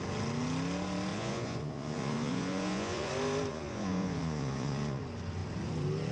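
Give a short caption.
Demolition derby car engines.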